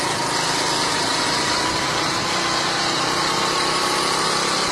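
Small vehicle engines running steadily in a dense drone, with a faint whine that rises slowly.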